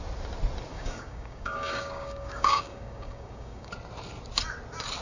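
Metal tongs clicking and scraping against the steel discada as fried shrimp are picked out of the oil, with a few separate sharp clicks.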